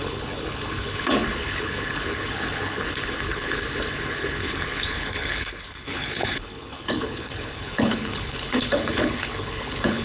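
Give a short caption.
Pakoras deep-frying in hot oil in a metal pan, a steady sizzle, with a metal slotted spoon scraping and knocking against the pan as they are turned.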